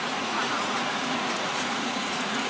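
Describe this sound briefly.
Wok stir-frying over a high gas flame: a steady sizzle and burner hiss, broken by quick runs of metal clicks and scrapes as a ladle works against the wok.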